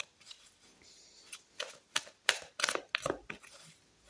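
Tarot cards being shuffled by hand: faint short snaps and rustles of card on card. They start about one and a half seconds in, after a near-silent pause.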